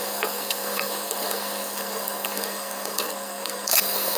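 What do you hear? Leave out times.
Hot oil sizzling softly in a frying pan where pieces of fried dough (mafiş) are cooking.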